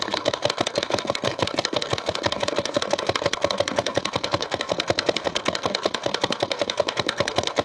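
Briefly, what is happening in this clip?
GOG eNMEy mechanical paintball marker, run on a compressed-air tank, firing a long rapid string of shots as fast as the trigger can be pulled.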